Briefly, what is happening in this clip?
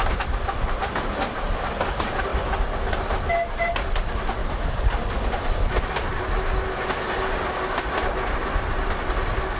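Narrow-gauge electric tram running along its track, heard from on board: a steady motor whine that shifts pitch, wheels clicking over the rails, and a constant low rumble.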